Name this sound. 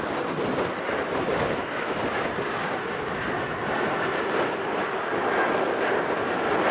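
jet aircraft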